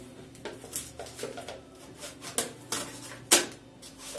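Paper lid being peeled back from a Maruchan Instant Lunch noodle cup: a string of small crackles and ticks, with one sharp, loud crack about three and a half seconds in.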